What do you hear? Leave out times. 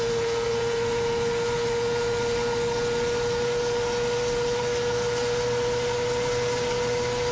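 The 999 cc inline-four of a tuned BMW S1000RR (full bolt-on, ECU flash) at full throttle, heard from the rider's seat.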